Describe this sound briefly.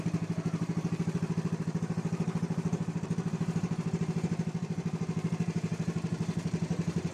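Motorized outrigger boat's engine running steadily under way, a fast, even putter that holds its pitch throughout.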